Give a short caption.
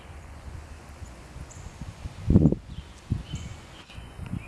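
Irregular low rumbling and thumps on the camera's microphone.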